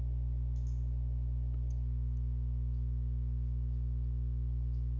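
Steady low electrical hum, mains hum with its overtones, with a few faint mouse clicks about a half and one and a half seconds in.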